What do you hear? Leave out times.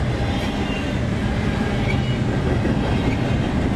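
BNSF double-stack intermodal container train rolling past: a steady, loud rumble of the well cars' wheels on the rails.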